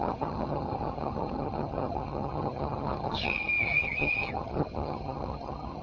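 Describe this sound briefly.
Mountain bike rolling fast over a bumpy grass trail: a steady rumble of tyres and wind with small knocks and rattles from the bike.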